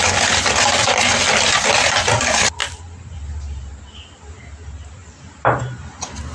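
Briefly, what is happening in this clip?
Wire balloon whisk beating eggs into creamed margarine and sugar in a stainless steel bowl: a rapid, steady rattle of the wires scraping the metal.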